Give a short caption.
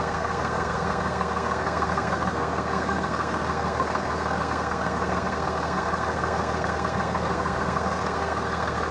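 Level crossing warning bell ringing steadily while the crossing is closed.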